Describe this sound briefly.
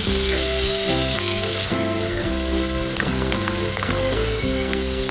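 Food sizzling as it fries in hot oil.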